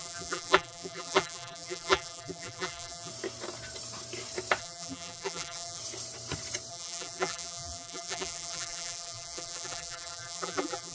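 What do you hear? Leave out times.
Kitchen knife slicing squid on a plastic cutting board: a run of sharp, irregular knocks as the blade meets the board.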